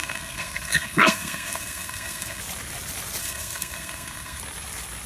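German Shepherd puppy giving one short, sharp bark about a second in, just after a fainter little yip, while puppies play-wrestle.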